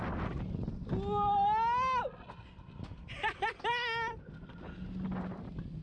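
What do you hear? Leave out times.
A man on an alpine coaster sled lets out four drawn-out, sliding whoops of excitement.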